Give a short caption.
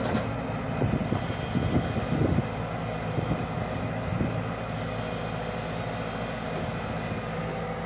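Hyundai 140 crawler excavator's diesel engine running steadily as the machine swings and digs soil to load a tipper truck.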